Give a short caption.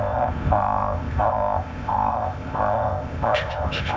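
Mini excavator's diesel engine running steadily as the machine digs.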